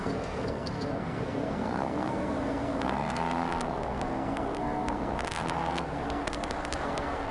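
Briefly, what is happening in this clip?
Kymco KRV 180 TCS scooter's single-cylinder engine running on the move, its pitch rising and falling with speed, over a steady low wind rumble on the microphone.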